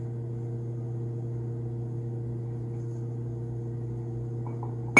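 A steady low electrical-sounding hum, with one short, loud, sharp sound about five seconds in.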